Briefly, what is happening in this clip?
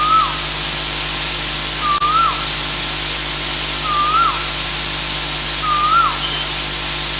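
A bird calling faintly.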